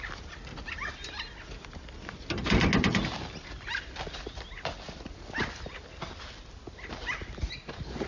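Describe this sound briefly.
Footsteps on dry ground littered with twigs and dry grass, with many small clicks and rustles of handling.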